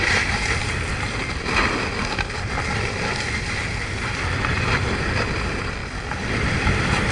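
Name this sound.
skis on snow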